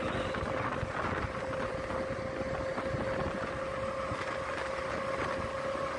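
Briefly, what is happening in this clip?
Motorcycle riding along at a steady speed: engine running with a steady whine, under wind noise on the microphone.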